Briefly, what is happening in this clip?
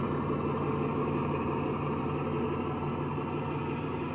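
DCC sound decoder in an O gauge Class 47 model playing a Sulzer 12LDA28 diesel engine through a large passive-radiator speaker.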